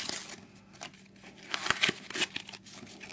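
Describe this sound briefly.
Protective packaging wrap being torn and pulled off a new BMX bike's frame, crinkling and ripping in several irregular bursts.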